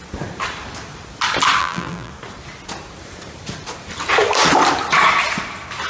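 Footsteps splashing and sloshing through shallow standing water on a concrete floor, in two bouts about one and a half and four and a half seconds in, the second louder.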